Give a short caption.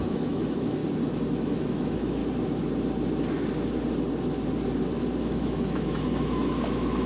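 Toei 12-600 series linear-motor subway car running through the tunnel, heard from inside the car as a steady rumble.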